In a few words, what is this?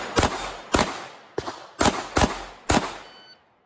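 pistol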